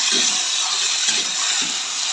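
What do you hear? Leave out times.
Chopped tomatoes, onion and garlic frying in hot mustard oil in a steel kadai, a steady wet sizzle as a spatula stirs them.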